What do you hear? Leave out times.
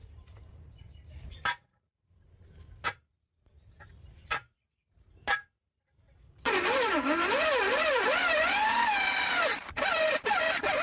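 A steel scriber scratching marking lines onto a rusty square steel tube, with small clicks and knocks as the combination square is moved.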